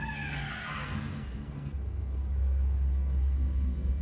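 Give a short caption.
Wind buffeting the microphone.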